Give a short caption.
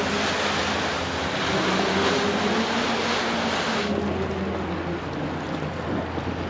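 Harbour boat engines droning low and steady, with water splashing and wind hiss on the microphone.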